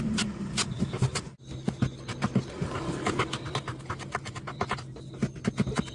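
Chef's knife chopping green onion and then red and green chilies on a wooden cutting board: quick, irregular knocks of the blade on the wood, with a short break about one and a half seconds in.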